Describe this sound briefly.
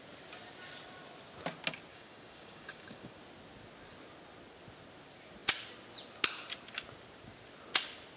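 Airsoft guns firing single shots.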